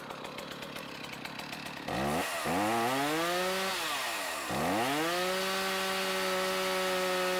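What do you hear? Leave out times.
Stihl MS290 chainsaw's two-stroke engine.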